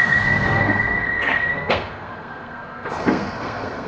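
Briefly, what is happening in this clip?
Doors of a London Underground 1973 Stock car closing at a station. A steady high tone sounds.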